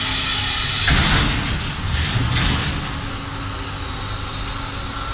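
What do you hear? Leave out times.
Hydraulic hot plate welding machine for PP toilet seats running its cycle. It starts with a low steady hum and a few light clicks.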